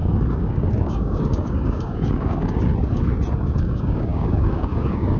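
Frequent light, sharp metallic clicks as a hand tooth setter is worked along a band saw blade's teeth, over a steady low rumble.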